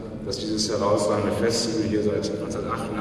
osnabrück, kunsthalle dominikanerkirche, emaf vern - osnabrück, kunsthalle dominikanerkirche, rede
ausschnitt aus eröffnungsrede zum emaf festival 2008
project: social ambiences/ listen to the people - in & outdoor nearfield recordings
kunsthalle dominikanerkirche, hasemauer